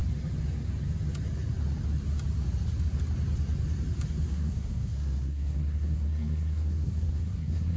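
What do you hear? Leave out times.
Steady low rumble heard aboard a moving boat on choppy river water.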